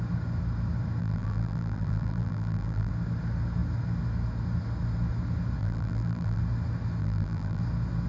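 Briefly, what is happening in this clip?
Steady low hum of a running machine.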